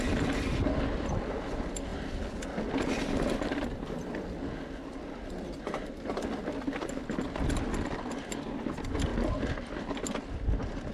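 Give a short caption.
Mountain bike riding over a rough dirt trail: a continuous rumble of tyres and frame with rattling and frequent small knocks.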